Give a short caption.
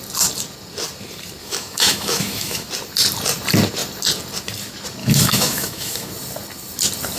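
Close-miked mouth sounds of chicken biryani being eaten by hand: chewing and lip smacks, heard as irregular sharp clicks.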